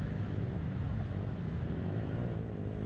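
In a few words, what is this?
ATV engine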